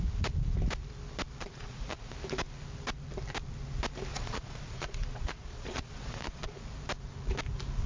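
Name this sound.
drum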